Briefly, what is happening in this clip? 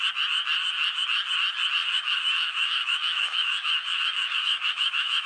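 Japanese tree frogs croaking in a dense, unbroken chorus of rapid, high, raspy pulses.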